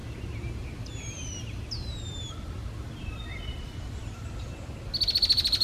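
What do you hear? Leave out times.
Wild songbirds singing.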